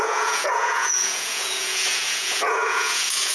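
Dogs playing, one barking sharply three times: twice close together near the start and once more near the end.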